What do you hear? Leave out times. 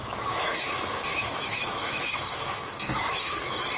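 Chopped onions sizzling in hot oil in a stainless steel pot while a metal spoon stirs and scrapes them around.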